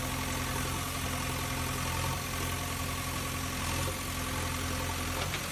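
Engine idling steadily with a low, even hum.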